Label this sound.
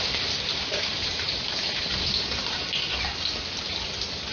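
cat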